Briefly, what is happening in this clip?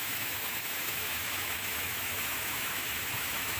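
Small waterfall pouring over a rock lip and crashing into a shallow rock pool: a loud, steady rush of churning white water.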